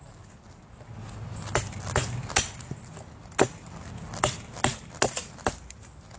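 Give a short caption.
Small hatchet chopping into a hard, resin-soaked pine fatwood knot.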